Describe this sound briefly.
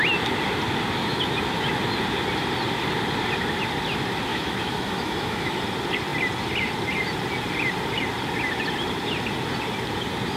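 Outdoor ambience at a savanna watering hole: many short bird chirps and calls scattered throughout, over a steady background hiss.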